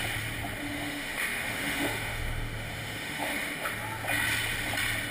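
Hockey skates hissing and scraping on the ice in short spells, over a steady low hum in the rink.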